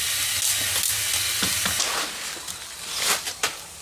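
A few sharp clicks and knocks as food and a bowl are handled on a perforated steamer rack over a wok, over a low steady hum that fades about two seconds in; two more short knocks come near the end.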